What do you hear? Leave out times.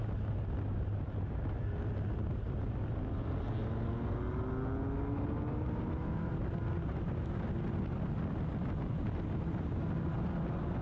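Formula König single-seater's engine heard from the cockpit under hard acceleration, its pitch climbing through each gear several times, with heavy wind noise on the onboard microphone.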